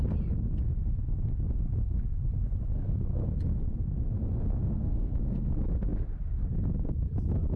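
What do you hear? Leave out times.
Wind buffeting the microphone over open water: a loud, steady low rumble.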